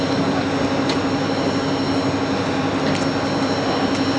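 Parked twin-engine jet airliner running steadily: a constant hum with a thin high whine above it, and a few faint ticks.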